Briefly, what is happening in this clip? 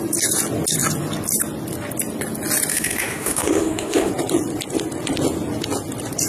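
A person biting and chewing chunks of freezer frost close to the microphone: many irregular, crisp crunches with brief pauses between bites.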